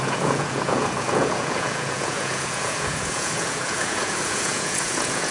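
Bhatura dough deep-frying in very hot oil in an aluminium kadhai, a steady sizzle as the bread puffs up under a slotted spoon.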